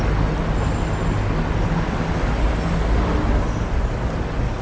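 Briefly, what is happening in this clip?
A vehicle engine running steadily: a low hum under general outdoor street noise.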